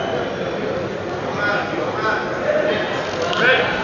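Indistinct voices echoing in a large indoor sports hall, with several people calling out over a steady murmur and one louder, rising shout near the end.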